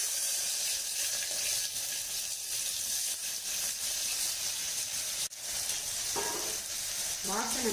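Chopped onions sizzling loudly as they fry in hot oil in a pressure cooker, a steady crackling hiss. It drops out briefly about five and a half seconds in.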